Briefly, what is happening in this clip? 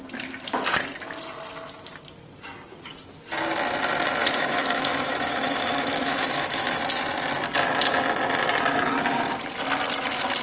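Antifreeze draining from a tractor radiator's bottom drain, pouring in a steady stream into a plastic bucket and splashing.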